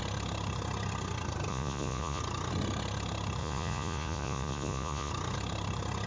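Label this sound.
tractor engine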